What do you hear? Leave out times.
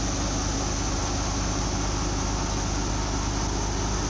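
Tractor-driven Deepak Uchana multicrop thresher running steadily under load as crop stalks are fed into its hopper, together with the tractor engine powering it: a loud, even mechanical noise with a constant hum that does not change.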